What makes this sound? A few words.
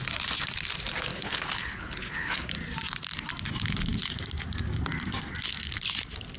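snack wrapper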